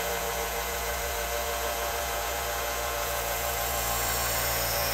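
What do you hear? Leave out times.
Small benchtop belt sander running steadily with a steady hum, steel held against its narrow belt for grinding.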